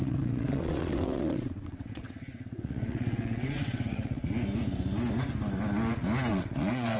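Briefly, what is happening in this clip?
Enduro dirt bike engines revving on a steep hillclimb, more than one bike at once: a steady engine drone with the pitch rising and falling again and again as the throttle is worked.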